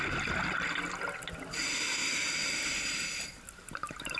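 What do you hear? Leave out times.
A scuba diver breathing through an open-circuit regulator underwater.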